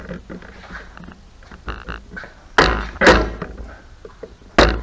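Three dull thumps: two about half a second apart, then a third about a second and a half later, with faint clicks and scuffs between.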